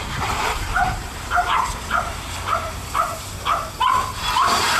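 A dog barking over and over, about two short barks a second.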